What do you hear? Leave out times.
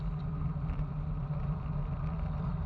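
Wind rushing over a bike-mounted camera's microphone on a fast road-bike descent, a steady, heavy low rumble.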